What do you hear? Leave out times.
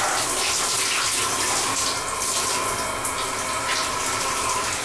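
Shower running steadily: an even hiss of falling spray with frequent small splashes.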